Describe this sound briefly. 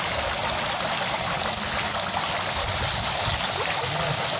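Flowing water running steadily: an even, unbroken rushing sound.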